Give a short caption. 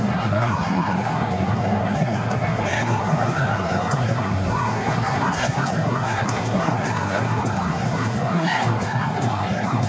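Siren wailing.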